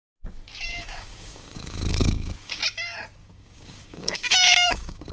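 A cat meowing three times, starting about half a second in, high-pitched mews about two seconds apart with the third the loudest, over a low rumble.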